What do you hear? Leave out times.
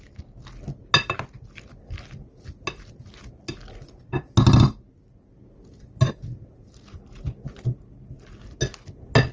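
Boiled potatoes being mashed in a glass bowl with a metal potato masher: soft mashing punctuated by irregular sharp clinks of the masher striking the glass.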